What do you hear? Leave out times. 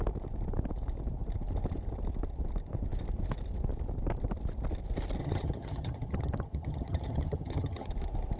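Vehicle driving over a rough off-road trail on an old railway bed: a steady low rumble of engine and tyres with many small knocks and rattles, and wind buffeting the microphone.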